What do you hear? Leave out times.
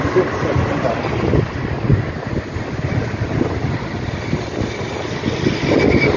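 City street traffic: motor vehicles passing.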